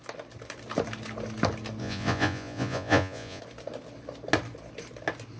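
Wooden spoon stirring a thickening paste of oil and caustic soda in a plastic bowl: irregular clicks, knocks and scrapes of the spoon against the bowl over a steady low hum.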